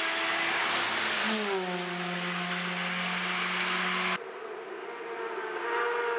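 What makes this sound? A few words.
vehicle engine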